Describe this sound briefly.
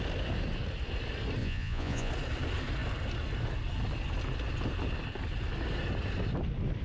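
Wind buffeting the camera microphone on a downhill mountain bike run, over a steady rumble from the bike on the trail, with a few scattered clicks and knocks.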